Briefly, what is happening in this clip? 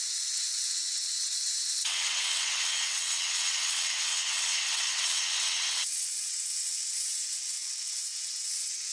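Angle grinder with an abrasive disc grinding a rusty steel pincer half clamped in a vise: a loud, steady, high grinding hiss over the motor's hum.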